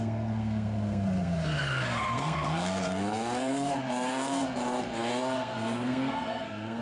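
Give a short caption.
A car's engine revving up and down again and again as it drifts through a tyre-marked course.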